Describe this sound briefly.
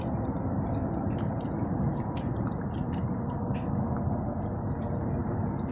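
Wet mangrove mud squelching and sucking as a bare arm gropes deep in a flooded mud crab burrow, with scattered sharp clicks and pops throughout.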